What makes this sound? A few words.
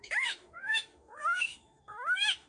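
myna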